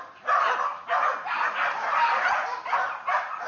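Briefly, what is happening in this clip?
Several dogs barking and yipping at once in a dense, overlapping chorus, set off by a newcomer arriving.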